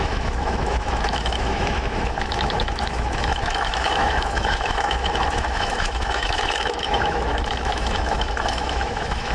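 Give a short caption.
Mountain bike riding fast down a rough dirt trail, heard from a camera mounted on the rider or bike: a steady, loud rumble of wind and tyres on the dirt, with frequent small knocks and rattles from the bike over the bumps.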